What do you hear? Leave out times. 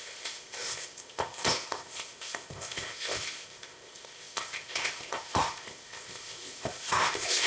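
Cardboard boxes being handled and rummaged through by hand: irregular rustling and scraping with several sharp knocks.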